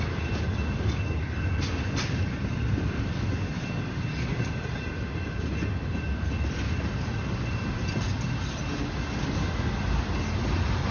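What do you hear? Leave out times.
Double-stack container well cars of a freight train rolling past.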